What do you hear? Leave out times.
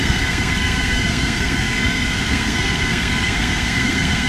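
Self-contained marine air conditioner running in cooling mode: its blower pushes a steady rush of air through the supply duct, with a faint steady whine above it.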